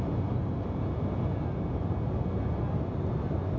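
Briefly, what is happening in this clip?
Steady in-flight cabin noise of an Embraer 190 airliner: the low drone of its GE CF34 turbofan engines and rushing air, heaviest in the low end and unbroken throughout.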